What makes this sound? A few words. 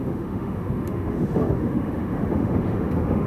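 jet engine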